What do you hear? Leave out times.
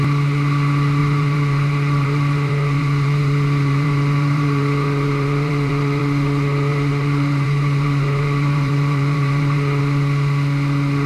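RC model plane's motor and propeller heard from a camera on board: a steady loud drone in flight.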